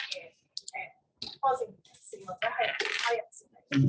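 A person speaking over a microphone in a language other than English, asking a question, with a short burst of crackling, hissy noise a little before the three-second mark.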